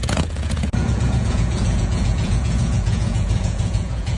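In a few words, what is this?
motorcycle engine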